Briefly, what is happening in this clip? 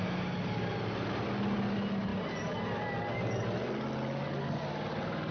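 Engines of demolition-derby pickup trucks running loudly, their pitch shifting up and down now and then, over the steady noise of a large crowd.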